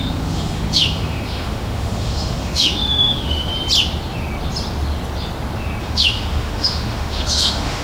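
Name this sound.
bird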